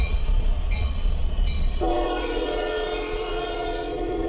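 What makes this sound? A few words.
freight train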